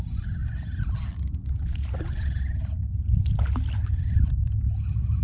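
Steady low rumble of wind on the microphone, over which come several short tones that rise and fall, about a second each, and a few sharp clicks around the middle.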